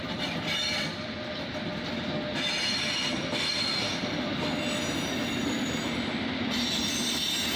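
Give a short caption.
Container freight train passing, hauled by two electric locomotives.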